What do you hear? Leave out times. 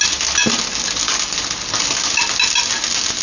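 Egg fried rice sizzling in a hot nonstick frying pan as it is stir-fried, with a steady high hiss broken by many short clicks and scrapes of the utensil and rice against the pan.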